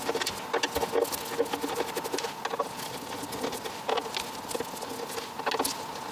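A screwdriver backing out the lid screws of a bench power supply's metal case: faint, scattered clicks and ticks, in small clusters.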